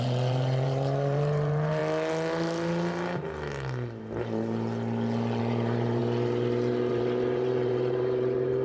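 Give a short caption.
1950 Jaguar XK120's 3.4-litre twin-cam XK inline-six engine driven hard on a hill climb, growing louder as it approaches.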